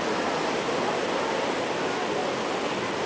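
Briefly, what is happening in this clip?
Paddle steamer's paddle wheels churning the lake water as the boat pulls away from the pier.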